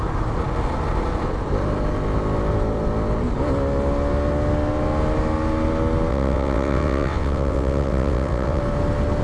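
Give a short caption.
Motorcycle engine accelerating.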